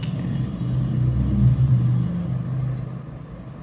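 A low, engine-like rumble with a steady hum that swells about a second in and fades again, with a faint click near the start.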